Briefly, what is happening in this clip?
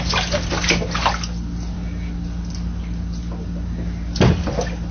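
Hands washing beets in a sink full of water: irregular swishing and splashing, with sharper knocks.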